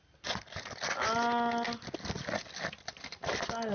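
Fabric rustling and crinkling as couch cushions and blankets are handled. A voice holds a wordless note about a second in and a falling one near the end.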